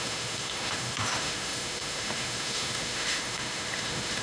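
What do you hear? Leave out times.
Pork spare ribs frying in a pan with a steady sizzle.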